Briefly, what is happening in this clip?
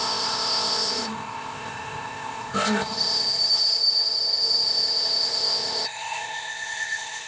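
DIY CNC router's spindle driving an end mill through aluminium plate on a profile cut: a steady high-pitched whine over lower steady tones.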